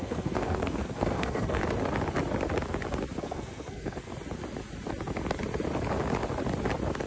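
Steady wind buffeting the microphone of a 2008 Sea-Doo personal watercraft cruising at about 5,500 rpm, with the craft's engine and hull on the water running beneath it. The noise dips slightly about four seconds in.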